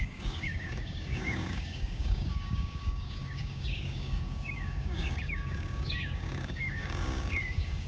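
Small songbirds chirping over and over, short high downward-sweeping chirps in quick runs, over a low steady rumble of lake water lapping at a pier.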